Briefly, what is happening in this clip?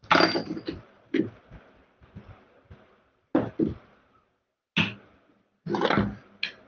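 Irregular clicks, knocks and clatter of angle grinder parts, the gear head, armature and plastic motor housing, being handled and fitted together on a workbench.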